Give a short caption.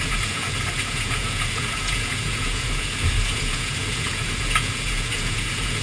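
Rainstorm picked up by a rain-spattered camera: a steady, muffled low rumble that swells in uneven gusts, with scattered sharp ticks of drops striking the camera.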